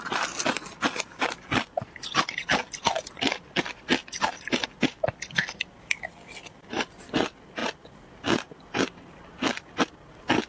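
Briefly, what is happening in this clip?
Shaved ice being chewed.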